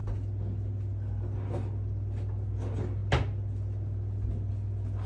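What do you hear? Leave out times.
Kitchen cupboard door and drawers opening and shutting.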